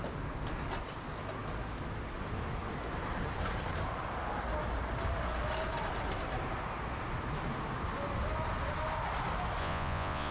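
City traffic and road noise heard from a moving bicycle, with a heavy low rumble of wind on the action camera's microphone and a few sharp clicks scattered through it.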